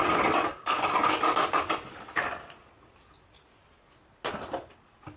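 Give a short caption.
Painting supplies being handled.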